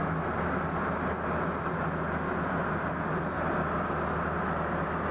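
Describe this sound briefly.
Diesel engine of a Pindad excavator running steadily at idle.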